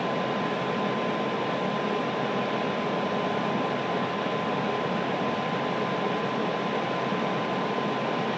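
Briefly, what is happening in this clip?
Steady whirring fan noise with a constant thin tone through it, unchanging in level.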